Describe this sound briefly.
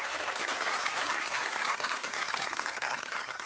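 A large crowd applauding.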